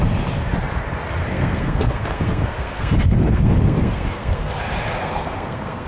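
Wind buffeting the microphone outdoors, an uneven low rumble that swells about two and a half seconds in.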